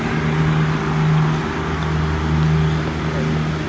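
A steady, low machine hum with a pitched drone that swells and eases slightly, from a motor or engine running without letup.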